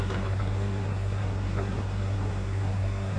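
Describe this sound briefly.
A steady, unchanging low engine-idle drone of a toy remote-control excavator's engine sound, with scattered small clicks over it.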